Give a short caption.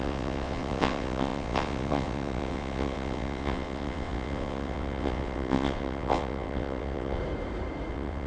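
A TransPennine Express Hitachi Class 802 train running slowly out over curved pointwork, its wheels clacking over the crossings in irregular clicks above a low rumble.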